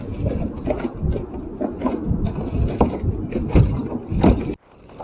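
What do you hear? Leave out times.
Kayak on the water: irregular knocks and water noise.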